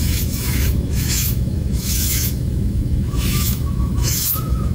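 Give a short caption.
Paintbrush scrubbing paint onto a picture frame: a series of short, scratchy brush strokes, faint, over a low steady hum.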